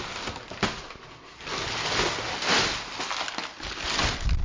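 Crumpled kraft packing paper crackling and rustling as it is pulled out of a cardboard shipping box, with a dull thump near the end.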